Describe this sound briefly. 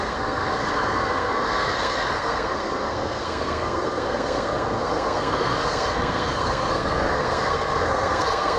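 Boeing 777-300ER's GE90 turbofan engines running while the jet taxis: a loud, steady jet rumble with a whine over it.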